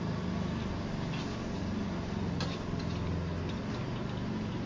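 Metal spatula clinking against a steel wok of stir-fried pad thai a few times, over a steady low rumble.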